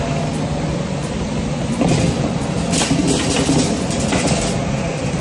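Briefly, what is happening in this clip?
Metal shopping cart being pushed into the store.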